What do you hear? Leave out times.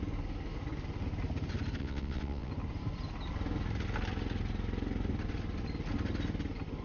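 Engine of a 2021 Honda Pioneer 520 side-by-side, a single cylinder, running steadily as it drives over rough ground, with occasional rattles of the body.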